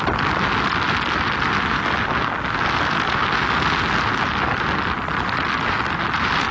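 Strong wind blowing across the microphone: a steady, dense rushing noise.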